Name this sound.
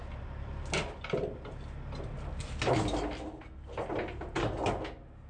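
chain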